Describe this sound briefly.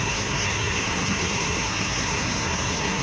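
MAN D0826 LOH inline-six diesel of a MAN Lion's Classic city bus idling steadily, heard from inside the passenger cabin; noisy.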